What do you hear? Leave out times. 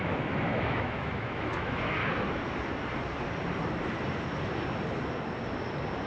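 Jet airliner's engines passing.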